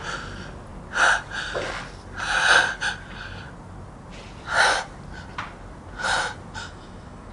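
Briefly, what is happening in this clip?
A woman's quiet, shaky crying breaths.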